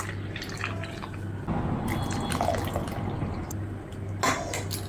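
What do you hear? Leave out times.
Cornelian-cherry juice ladled from a steel pot through a mesh strainer into a glass measuring jug: liquid pouring and dripping in several short spells.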